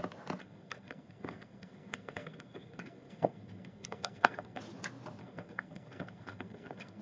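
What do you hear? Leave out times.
Screwdriver backing small screws out of a JBL Charge speaker's plastic battery cover: faint, irregular clicks, ticks and scrapes of the metal tip in the screw heads and against the plastic, with a few sharper clicks now and then.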